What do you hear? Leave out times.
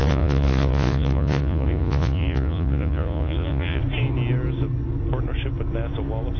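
Minotaur I rocket's solid-fuel motor at liftoff: a loud, rushing noise over a deep steady rumble.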